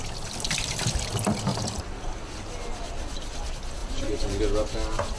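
Water running from a hand-held hose onto an animal's wet fur while gloved hands rub it clean. The hiss of the water cuts off abruptly about one and a half seconds in, and the rubbing goes on.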